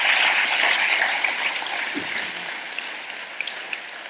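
Audience applauding, loudest at the start and gradually dying away.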